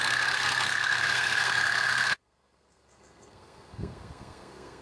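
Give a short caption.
Engines running: a steady engine hum.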